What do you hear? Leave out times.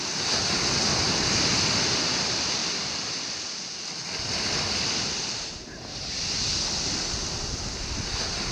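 Small waves breaking and washing up a sandy shore, swelling and easing in slow surges, with some wind on the microphone.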